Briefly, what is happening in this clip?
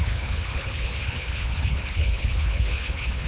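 Rain falling.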